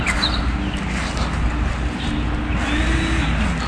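Steady low hum of an engine running, its tone dropping in pitch near the end, with a few short high bird chirps at the start.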